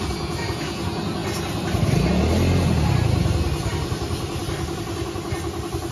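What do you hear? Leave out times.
An air compressor runs steadily under the hiss of a paint spray gun being used to spray-paint. A low rumble swells and eases several times.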